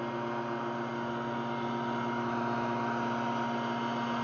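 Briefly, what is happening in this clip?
Leaf blower running steadily.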